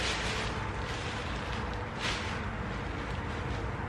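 A black plastic garbage bag and the clothing inside it rustling as a garment is pulled out, in two bursts: one at the start and another about two seconds in. A steady low rumble runs underneath.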